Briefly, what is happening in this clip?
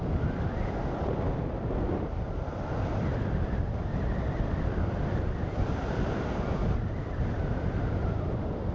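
Loud, steady rush of airflow buffeting the microphone of a camera mounted on a hang glider in flight, as the glider descends low toward landing.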